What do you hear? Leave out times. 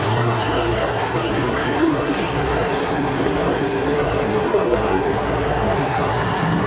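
A field of dirt super late model race cars with V8 engines running around the track, loud and continuous, their engine pitch rising and falling as the cars accelerate and pass.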